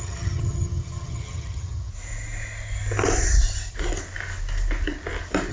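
A person shifting on a yoga mat and settling into a cross-legged seat: soft rustling of clothing and mat, with the loudest shuffles about three seconds in and a few more near the end.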